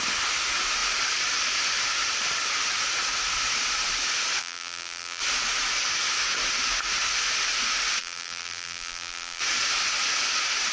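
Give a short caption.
Creek water rushing over rocks: a steady hiss.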